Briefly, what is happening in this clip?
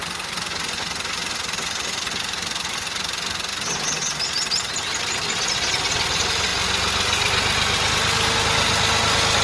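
Millat MF 260 Turbo tractor's three-cylinder diesel engine running as it drives past pulling a trolley.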